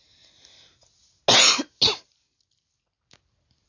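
A woman coughing twice in quick succession, about one and a half seconds in.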